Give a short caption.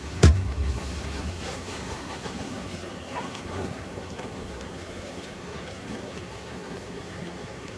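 Water and fish rushing down a hatchery release pipe from the truck's tank and pouring into the lake, a steady wash of water.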